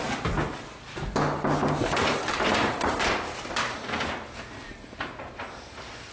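A run of knocks and clunks from a house door being handled and opened, thinning out toward the end.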